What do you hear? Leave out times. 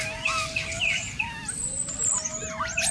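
Several birds chirping and whistling at once in a busy forest chorus: quick rising and falling chirps over a long, slowly rising whistle.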